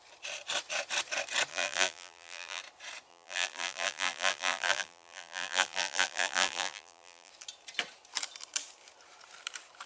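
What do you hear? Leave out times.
A hand saw cutting through a bamboo pole in quick back-and-forth strokes.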